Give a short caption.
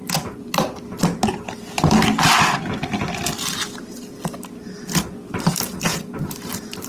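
Hands squishing, stretching and pressing a yellow Floam slime, giving scattered crackling, crunchy clicks and small pops.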